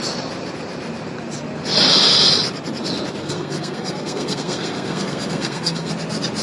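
Wax crayon rubbing on paper as an area is shaded in: faint scratchy strokes that come quickly one after another in the second half. A brief louder hiss comes about one and a half seconds in.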